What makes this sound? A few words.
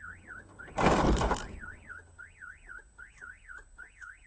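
car crash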